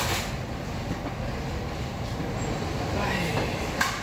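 Steady low rumble of room ventilation and extraction fans, with a sharp knock just after the start and another about four seconds in.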